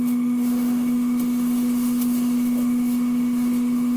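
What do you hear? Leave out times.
Tool post grinder running steadily with a constant high hum, its mounted grinding wheel set up for internal grinding of a collet chuck bore on the lathe. A few faint clicks.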